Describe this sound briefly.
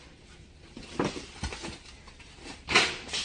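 Irregular clattering knocks and taps of hard objects being handled.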